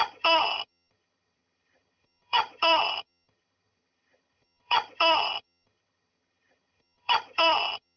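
Tokay gecko calling four times, about every two and a half seconds, each call a two-part 'to-kek' made of a short sharp note and a longer one.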